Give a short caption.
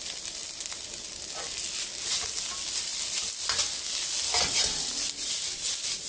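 Fried rice sizzling in a hot iron wok while a metal spatula stirs and tosses it. There is a steady frying hiss, broken by scattered louder scrapes of the spatula against the pan.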